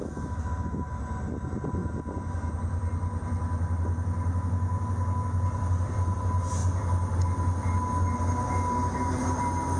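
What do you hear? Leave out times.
VIA Rail F40PH-4 diesel locomotive and its stainless-steel passenger cars running through the station.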